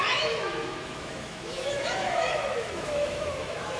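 Children's voices calling and chattering in an indoor pool hall, with high gliding cries, over the general noise of the pool.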